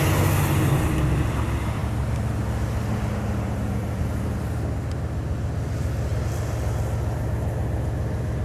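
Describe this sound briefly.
BNSF diesel locomotives pulling a train away under power: a steady low engine drone.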